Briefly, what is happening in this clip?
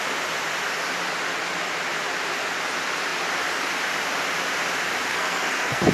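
Steady background hiss of a large indoor hall's fans and ventilation.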